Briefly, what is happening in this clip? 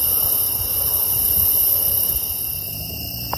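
Steady chorus of night insects: several continuous high-pitched trills layered together.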